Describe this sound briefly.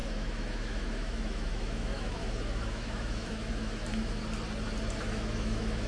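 Steady low hum of a parked delivery truck's motor running.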